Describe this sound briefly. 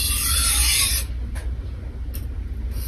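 Steel knife blade sliding lightly across a wet Japanese waterstone in a few hissing passes.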